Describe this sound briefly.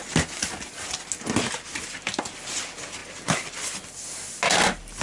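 Small cardboard box being opened by hand: the packing tape is slit and the flaps pulled open.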